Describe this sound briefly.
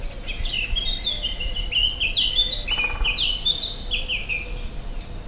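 Many small birds chirping and twittering in quick overlapping calls over a low steady background rumble.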